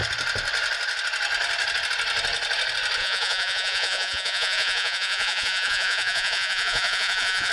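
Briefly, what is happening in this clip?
Small engine of a self-propelled rope winch running steadily with a fast, dense rattle.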